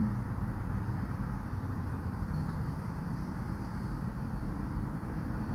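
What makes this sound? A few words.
background rumble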